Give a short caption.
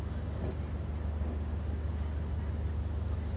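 Diesel engine of a DEMU (diesel-electric multiple unit) power car running steadily with a low, even drone, together with the rumble of the moving train, heard from alongside the train.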